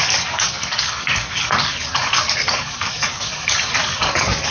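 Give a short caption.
Raindrops pattering irregularly on leaves and the ground.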